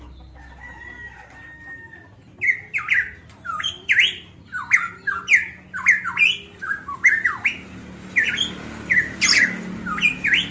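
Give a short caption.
A caged pitohui.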